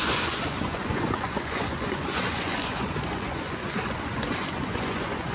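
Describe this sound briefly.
Footsteps and rustling through dense undergrowth: leaves brushing and twigs cracking irregularly.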